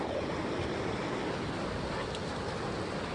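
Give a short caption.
Ocean surf breaking and washing up the beach: a steady, unbroken rush of waves and foam.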